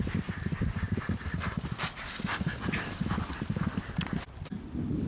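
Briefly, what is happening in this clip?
Hoofbeats of two racehorses galloping on turf, a fast, dense drumming.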